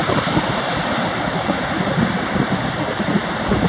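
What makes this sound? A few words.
ocean surf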